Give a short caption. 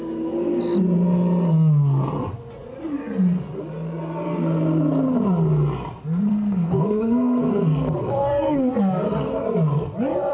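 Male lion roaring.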